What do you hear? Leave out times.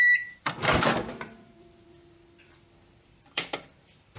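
Microwave oven finishing its cycle.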